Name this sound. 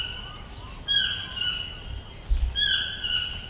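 bird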